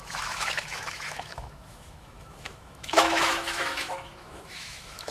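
Water pouring into a steel bowl of tiny raw shrimp while hands swish and rub them to wash them, splashing in bursts, the loudest about three seconds in.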